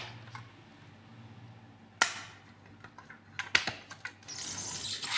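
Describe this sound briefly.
Small diecast metal model car being handled: a string of sharp clicks as its opening doors and hood are snapped shut.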